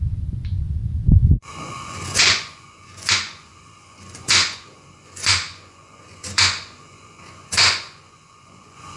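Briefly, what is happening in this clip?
Kitchen knife slicing through carrots onto a wooden cutting board.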